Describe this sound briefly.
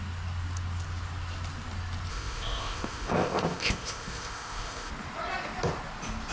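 Scattered small clicks and taps of a screwdriver and the plastic and metal parts of a motorcycle handlebar switch housing as the brake and turn-signal switches are fitted into it, over a steady low hum.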